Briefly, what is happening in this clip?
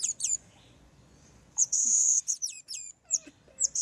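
A baby monkey's shrill, very high-pitched calls, up close: long held squeals alternating with quick chirps that sweep down in pitch, in several bouts.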